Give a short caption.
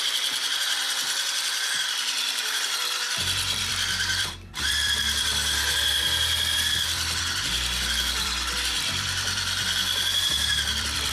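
Cuisinart hand blender's motor running steadily as it beats banana bread batter in a stainless steel bowl, its pitch wavering slightly as the load changes.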